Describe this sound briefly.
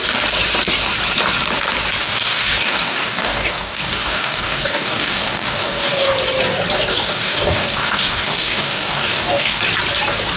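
Running water splashing steadily, with scattered clinks and a couple of sharper knocks.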